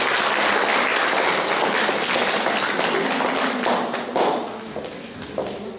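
Audience applauding in a hall. The clapping dies away about four seconds in, leaving a few scattered claps.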